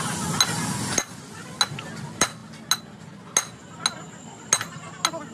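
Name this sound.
hammer on steel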